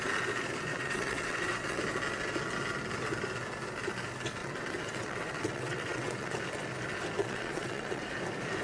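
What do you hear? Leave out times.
Model train running along its track.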